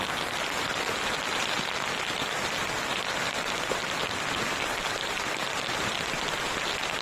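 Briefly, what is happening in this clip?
Steady rain falling, a dense, even hiss of countless small drop impacts.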